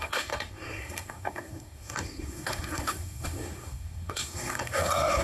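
Scattered light metallic clicks and ticks from a Stihl chainsaw's chain, bar and tensioning screw being handled with a tool while the chain tension is adjusted.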